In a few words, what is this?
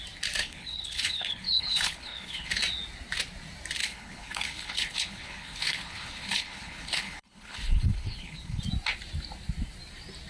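knife cutting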